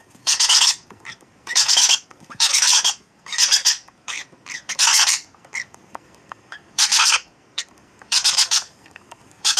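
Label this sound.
parrot chick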